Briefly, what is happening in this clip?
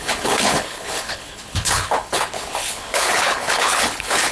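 Cardboard toy box and its plastic packaging being handled and opened: irregular rustling and scraping.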